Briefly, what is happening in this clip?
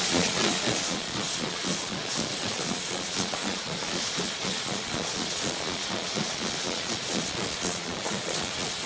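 Steam locomotive working under steam, heard from the footplate: quick, even exhaust beats over a constant hiss of steam.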